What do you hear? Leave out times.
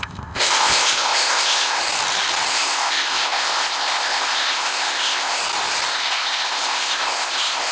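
Battery-powered pole hedge trimmer running steadily.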